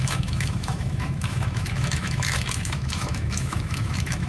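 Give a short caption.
Sheet of brown paper, folded into many layered pleats, crinkling and crackling in irregular small bursts as the hands squeeze and shape it, over a steady low hum.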